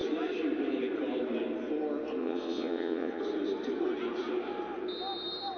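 A dense mass of crowd voices shouting and cheering in the stadium during the closing seconds of play. Near the end a referee's whistle blows for just under a second.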